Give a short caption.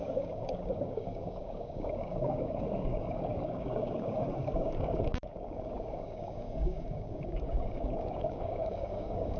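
Muffled underwater noise recorded through an action camera's waterproof housing, with the gurgle of divers' regulator bubbles.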